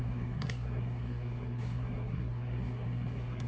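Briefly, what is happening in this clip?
Steady low hum in the background, with a few light clicks and taps as the plastic air filter housing is handled and fitted onto a small mower engine.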